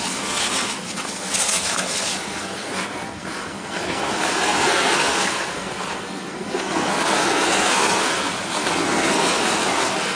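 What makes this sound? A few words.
ship engine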